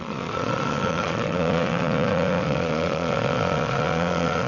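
Motor scooter engine running at a steady, slightly wavering pitch while riding along, fading in at the start.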